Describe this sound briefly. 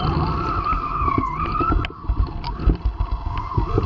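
Wind and water rush during a kitefoiling ride, with a high whistle that wavers up and down in pitch throughout.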